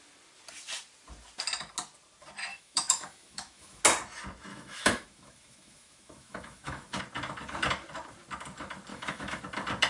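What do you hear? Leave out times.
Steel barrel vise and action wrench being handled and taken apart: a string of separate metal clanks and clicks.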